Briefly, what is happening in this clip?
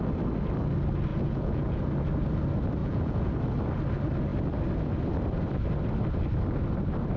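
Yamaha motor scooter ridden at a steady road speed: heavy wind noise on the microphone with the small engine running underneath.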